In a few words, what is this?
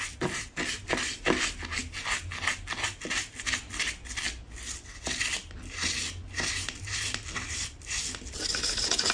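toothbrush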